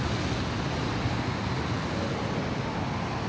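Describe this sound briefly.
Road traffic on a wet road.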